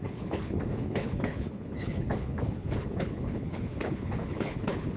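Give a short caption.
Steam locomotive whistle blowing several notes at once.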